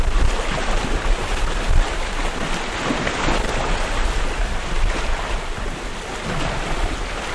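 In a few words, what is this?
sea waves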